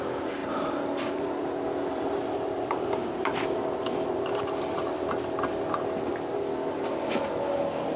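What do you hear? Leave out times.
Scattered light clicks and taps of a hand tool on engine parts, over a steady hum.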